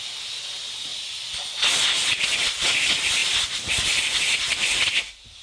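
Compressed air hissing from a blowgun as it blows fine sanding dust off a road wheel. A moderate steady hiss turns into a louder, harsher blast about one and a half seconds in, which eases off shortly before the end.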